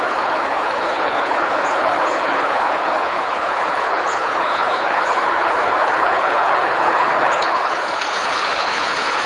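Steady rushing background noise from a trail camera's microphone, with a few faint, very short high chirps scattered through it. A click comes near the end, where the footage cuts to another clip.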